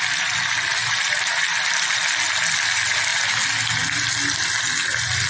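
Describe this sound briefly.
Masala-marinated chicken pieces sizzling as they are laid into hot oil in a pan.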